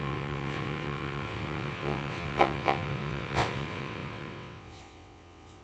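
A glass jar being handled, giving three sharp clicks close together, over a steady low kitchen hum and hiss that drops away about four and a half seconds in.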